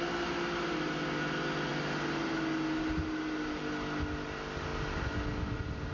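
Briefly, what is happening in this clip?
Motorboat engine running at speed over wind and water rush.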